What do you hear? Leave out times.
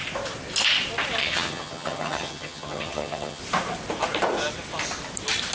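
Break-off shot in English eight-ball pool.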